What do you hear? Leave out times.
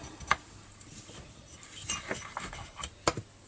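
Metal hand tool and chainsaw clutch parts clinking together as the clutch and sprocket are fitted back on.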